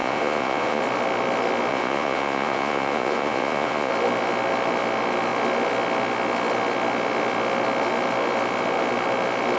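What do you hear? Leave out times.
Steady machine hum with several constant tones over a fine whirring noise, unchanging throughout.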